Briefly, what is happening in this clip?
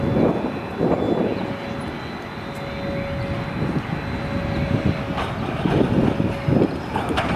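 A three-section low-floor articulated tram moving off and passing close by: its wheels rumble on the rails.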